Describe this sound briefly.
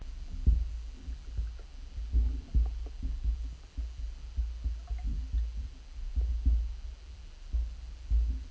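Muffled underwater sound picked up by an action camera in its waterproof housing.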